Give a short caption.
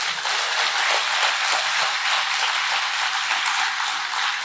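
Audience applauding.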